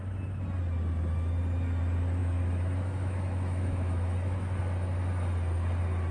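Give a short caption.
Heavy excavator at work: its engine runs with a steady deep drone.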